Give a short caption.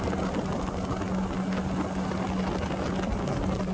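Small aircraft's engine and propeller running steadily in level flight: a constant low hum over a dense rush of air noise.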